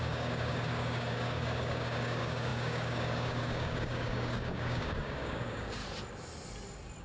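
Toastmaster 4425 box fan running, with a steady motor hum and rushing air. About four and a half seconds in there are a couple of clicks, the motor hum stops, and the air noise dies away as the blades spin down.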